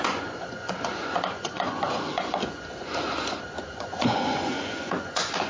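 Small plastic cover being prized out of a Can-Am Spyder's dash panel with a small screwdriver: an irregular scatter of sharp plastic clicks and snaps, the loudest shortly after the start and about five seconds in.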